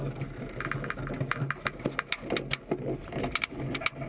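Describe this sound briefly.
Iceboat sailing over lake ice: a continuous rough rumble of the runners on the ice, with the boat's frame and fittings rattling in many sharp clicks.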